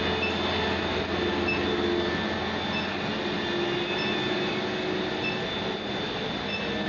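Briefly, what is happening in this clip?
A 70 kW induction melting furnace running under power on test. A steady high-pitched whine sits over a constant low hum.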